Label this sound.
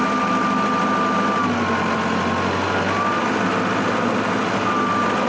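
wheel loader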